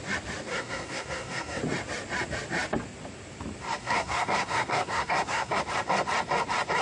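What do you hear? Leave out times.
Hand saw cutting through wood in quick, even back-and-forth strokes, stopping briefly a few times before carrying on.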